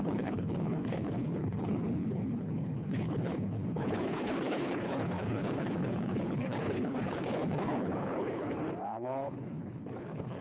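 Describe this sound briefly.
Artillery barrage on a war-film soundtrack: gun after gun firing, with explosions blending into one continuous loud noise.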